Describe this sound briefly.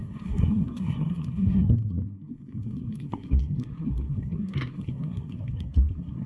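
Water heard through a submerged camera.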